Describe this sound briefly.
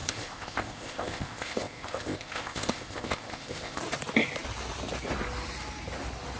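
Footsteps of people walking through tall dry grass and brush, with a steady crackle and rustle of stalks underfoot and against clothing.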